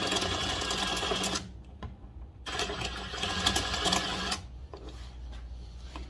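Cordless impact driver run twice for about two seconds each, running the fender-mount bolts down into the front fork after they were started by hand; a few light clicks follow.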